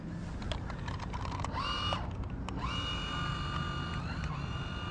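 Electric motor of a small radio-controlled fishing boat whining as it drives away across the water. The whine rises in pitch as it starts, cuts out briefly, then picks up again and runs steadily, dipping for a moment near the end.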